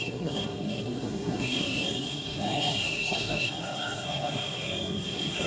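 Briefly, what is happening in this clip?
Celebratory car-horn honking in heavy street traffic: many horns sounding together over engine noise, with shouting voices.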